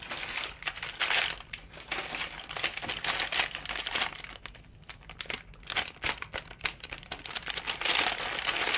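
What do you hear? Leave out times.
Rustling and crinkling as a black fabric eco bag is unfolded and handled, with scattered small knocks.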